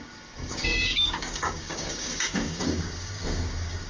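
Otis Gen2 lift car: a brief high-pitched tone about a second in, a sharp click a little later, then a low hum from the drive as the car gets under way.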